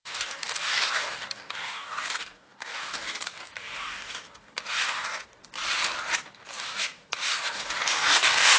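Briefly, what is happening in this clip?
A plastic scraper stroking across wet static-cling window film on glass while the film's plastic backing is peeled away.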